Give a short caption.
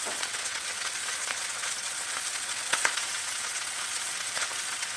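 Chicken breast searing in hot olive oil in a stainless steel frying pan over high heat.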